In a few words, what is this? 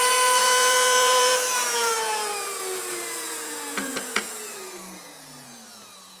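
pocket cutter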